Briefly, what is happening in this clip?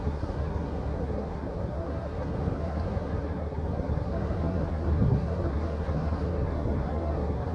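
Wind blowing on the microphone: a steady low rumble over a hiss of open-air noise, with a faint steady hum underneath.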